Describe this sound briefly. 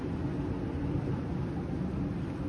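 Vaporetto water bus under way: its engine running steadily, with water rushing past the hull and wind on the microphone.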